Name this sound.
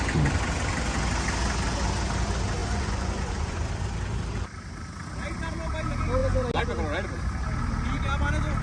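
car engine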